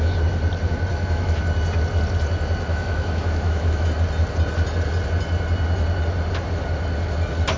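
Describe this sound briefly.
Freight train rolling through a grade crossing: covered hopper cars clatter past with occasional sharp wheel clicks.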